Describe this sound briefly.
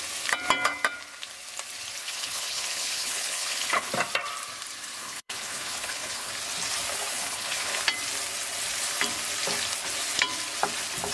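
Chopped red onions frying in hot oil in a pot.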